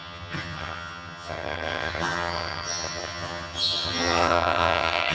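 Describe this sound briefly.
Indoor volleyball play in a reverberant sports hall.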